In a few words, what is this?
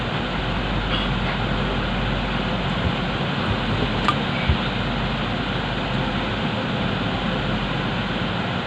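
electric fan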